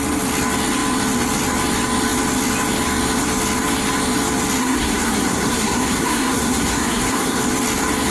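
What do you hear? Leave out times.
Home-movie film projector running: a steady mechanical whir with a constant hum tone and hiss that does not change.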